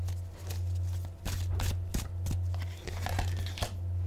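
Tarot cards being handled: a scatter of short, sharp clicks and flicks of card against card, about six of them in the second half, over a steady low hum.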